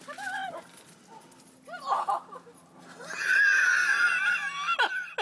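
A woman's long, high scream, starting about two and a half seconds in as she goes down in deep snow with dogs piling onto her, then a quick run of short falling squeals, about two or three a second.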